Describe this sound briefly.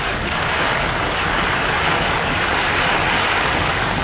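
Heavy wind-driven rain and storm wind pounding a car, heard from inside the cabin.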